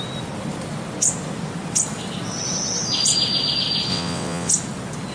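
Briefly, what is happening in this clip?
Birds singing.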